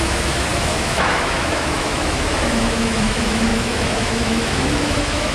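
Steady, even rushing background noise of a city walk, with a brief sharper hiss about a second in.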